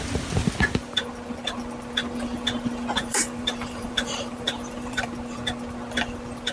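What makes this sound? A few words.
ticking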